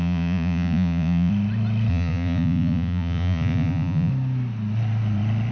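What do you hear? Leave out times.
Lamborghini Aventador's V12 engine running at low revs as the car creeps forward and turns.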